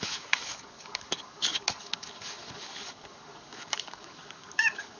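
A string of light clicks and rustles, then a brief high-pitched chirp-like meow from a ginger-and-white domestic cat near the end.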